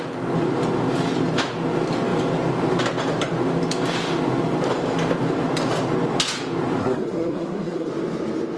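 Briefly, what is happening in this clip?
Shop machinery running steadily: a gas forge burning and a metal-cutting bandsaw cutting steel hammer stock.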